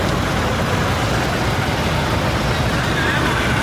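An SUV rolling slowly past, its engine running and tyres on the road making a steady low noise.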